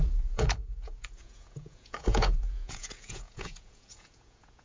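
Plastic interior trim on a pickup cab being pried loose with a tool. A couple of sharp knocks and clicks come at the start as push pins and clips pop free, a duller thump follows about two and a half seconds in, and lighter clicks come after it.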